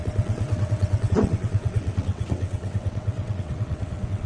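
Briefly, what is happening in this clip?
Honda Biz 125 ES single-cylinder four-stroke engine idling steadily.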